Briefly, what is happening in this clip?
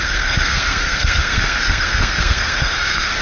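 Steady hiss of a heavy downpour, with irregular low rumbles underneath.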